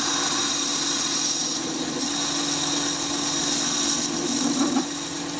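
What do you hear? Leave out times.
Chinese mini lathe running with a steady motor whine while a diamond-shaped carbide insert plunges V-grooves into a stainless steel bar.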